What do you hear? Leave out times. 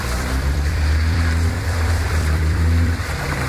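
Jeep Wrangler engine running at low revs, rising and falling as it is throttled through a muddy water hole, with muddy water sloshing and splashing around the tyres.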